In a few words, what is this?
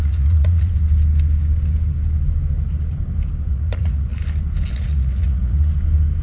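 plastic packaging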